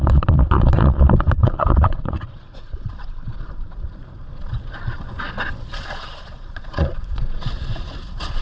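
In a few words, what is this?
gear handling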